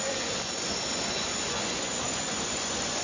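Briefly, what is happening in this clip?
Loud, steady roar of foundry machinery at a stainless steel melting furnace, with a constant high-pitched whine running over it.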